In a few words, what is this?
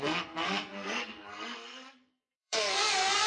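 motorcycle engine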